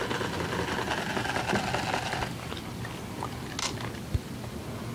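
Sony Aibo robot dog moving: a soft crackly mechanical whir for about two and a half seconds, then a few sharp clicks, the loudest about four seconds in and another near the end.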